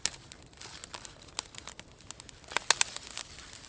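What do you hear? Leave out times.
Wood campfire crackling: irregular sharp pops and snaps, with a few louder ones spread through.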